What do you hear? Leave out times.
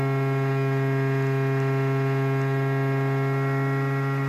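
A steady low hum with many overtones, holding one pitch throughout.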